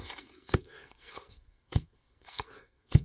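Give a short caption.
Paper trading cards being flipped through by hand, snapping and sliding against one another.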